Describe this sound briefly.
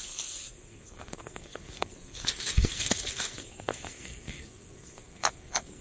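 A steady, high-pitched insect drone.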